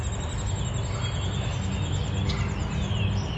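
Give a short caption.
Many small birds chirping and singing, short quick calls overlapping throughout, over a steady low background noise.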